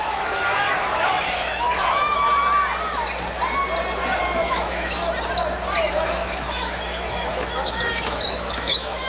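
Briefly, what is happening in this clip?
Basketball game in a gym: the crowd and players talk and call out indistinctly throughout, over a basketball being dribbled on the hardwood court.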